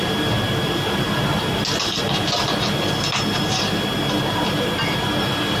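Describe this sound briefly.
Serrated knife cutting a crisp green pepper held in the hand over a glass bowl.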